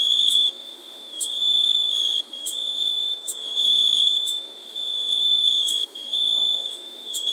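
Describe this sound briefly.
Cricket chirping.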